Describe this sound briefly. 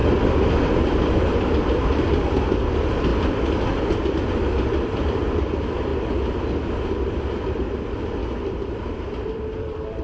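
Kurobe Gorge Railway narrow-gauge train running, heard from inside a passenger carriage.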